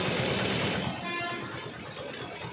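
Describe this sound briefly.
Busy urban road traffic: vehicle engines, including a tractor and auto-rickshaws passing.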